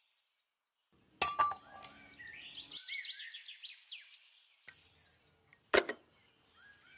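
Small metal bucket clinking on being handled and set down: a sharp clink about one and a half seconds in and a louder one about six seconds in. Birds chirp in short repeated calls between and after them.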